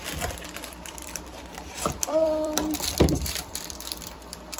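Items being handled and set down on a tabletop: two dull thumps, about half a second in and just after three seconds, with light rustling between them. A brief hummed 'mm' from the person comes about two and a half seconds in.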